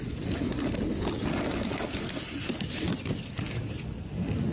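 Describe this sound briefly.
Mountain bike rolling, partly over wooden deck boards: a low rumble with scattered sharp clicks and rattles.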